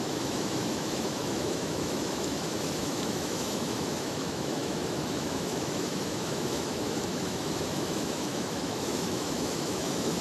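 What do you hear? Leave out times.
Fast mountain river rushing steadily past boulders at the bank.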